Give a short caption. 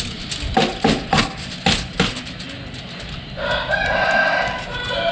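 An egg knocked against the rim of a frying pan: five sharp taps.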